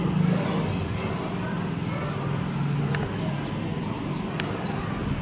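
Outdoor background sound: faint distant voices over a low steady hum, with two short clicks about three and almost four and a half seconds in.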